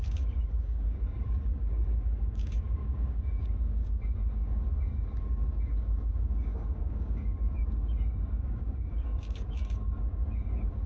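Diesel locomotive of a freight train running out of sight, heard as a steady low rumble with a faint steady whine over it. A few short high chirps and brief clicks sound through it.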